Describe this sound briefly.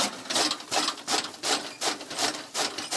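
A belt-driven chaff cutter chopping green fodder grass.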